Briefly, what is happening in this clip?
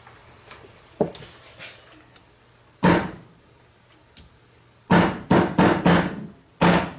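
Hammer blows on a small part on a workbench: about a dozen sharp knocks, mostly in quick bursts of three or four.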